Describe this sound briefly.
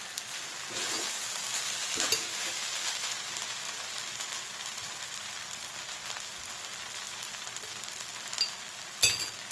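Fried rice sizzling in a metal wok as it is stirred and tossed with a wooden spatula, with repeated scrapes against the pan.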